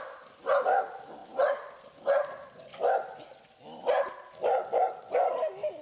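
Dogs barking repeatedly behind a gate, about ten loud barks in quick succession: alert barking at a stranger passing by.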